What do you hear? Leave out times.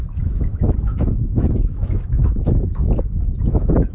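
Wind buffeting the microphone in a steady rumble, with small waves slapping and knocking against an aluminum boat hull.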